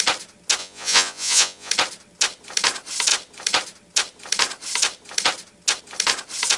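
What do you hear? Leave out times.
A sparse section of a trap beat with no bass or kick.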